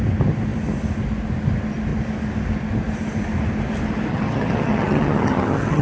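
Steady low mechanical rumble with a constant low hum, like an engine running nearby.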